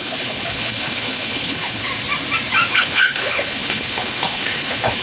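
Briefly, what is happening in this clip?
Steady hiss of food cooking on the stove.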